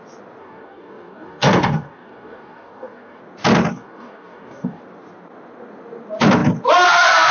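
Three hollow knocks about two seconds apart as a flipped plastic water bottle lands on the table, followed near the end by a loud second-long noisy burst with falling tones.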